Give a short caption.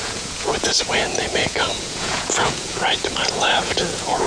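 A man whispering in short phrases, his voice mostly a breathy hiss.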